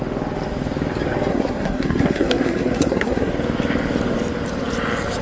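A small engine running, growing louder toward the middle and fading near the end, as a passing vehicle or motorised machine does.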